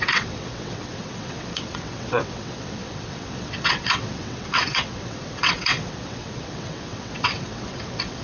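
Glock 26 pistol's slide and action clicking as it is put back on the frame and worked by hand: a string of sharp clicks, several coming in close pairs about a fifth of a second apart, typical of the pistol being checked for function after reassembly.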